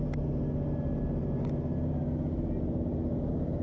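Steady, loud low mechanical drone of running machinery, with a few sharp clicks about the first second and again later.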